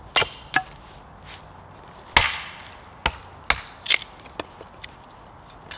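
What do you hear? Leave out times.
Hatchet with a stick of wood on its blade struck down onto a wooden chopping block, splitting the stick for kindling: a string of sharp wooden knocks.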